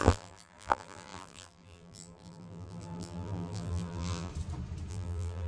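Phone handling noise from a phone held close and being moved: three sharp clicks within the first second, then a low rumble that builds from about three seconds in.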